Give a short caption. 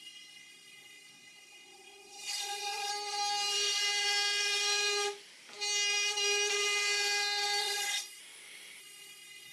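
Compact trim router running with a high whine while it is worked along the edges of wooden slats.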